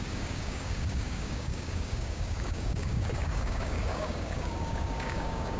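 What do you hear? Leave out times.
Ocean surf on a beach: the foam of a spent wave washing over the sand and draining back, a steady hiss of water with low wind rumble on the microphone.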